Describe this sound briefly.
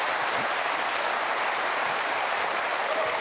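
Studio audience applauding, a large crowd clapping steadily.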